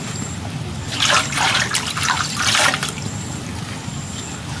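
Wet leafy greens being handled and set down in a woven bamboo basket, with water trickling and dripping off them: a few short splashy rustles about one to three seconds in, the loudest just before the three-second mark.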